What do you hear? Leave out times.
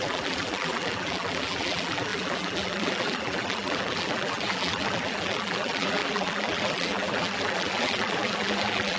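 Steady rush of a waterfall's falling water.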